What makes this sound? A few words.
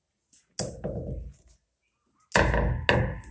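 plastic pipe fitting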